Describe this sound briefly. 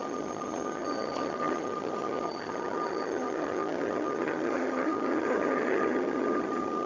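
Metro train running through the station.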